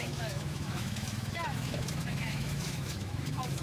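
People talking at a market fish stall over a steady low rumble.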